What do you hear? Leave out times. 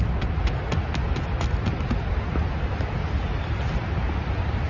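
A wooden stick scraping and poking through the ashes of a dead campfire.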